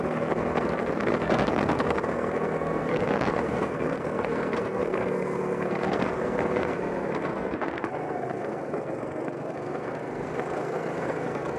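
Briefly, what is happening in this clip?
Racing kart engine heard from the driver's seat, running hard with a steady buzz.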